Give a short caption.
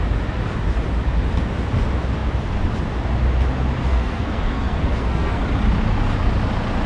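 Steady vehicle noise.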